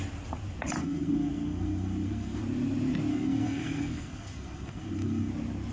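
A steady low engine-like hum, with a couple of short sharp clicks about half a second in.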